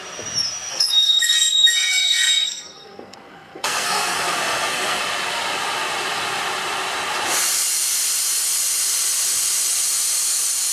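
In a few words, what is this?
steam locomotive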